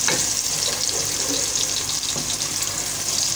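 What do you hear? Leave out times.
Sliced onions sizzling in hot oil in a pot, stirred with a wooden spoon that knocks lightly against the pot now and then.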